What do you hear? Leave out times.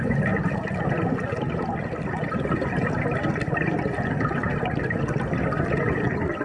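Scuba diver's breathing through a regulator: long surges of exhaled bubbles rushing and gurgling, separated by short hissing inhalations, in a slow repeating cycle.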